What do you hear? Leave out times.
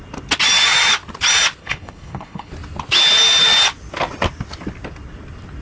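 Cordless drill/driver with a long Phillips bit backing out the screws of a car's plastic air-filter box cover. It makes three short runs of high motor whine, the last the longest, with small plastic clicks and handling knocks in between.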